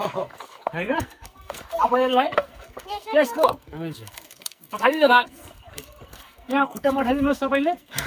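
Speech: people talking in short phrases with brief pauses.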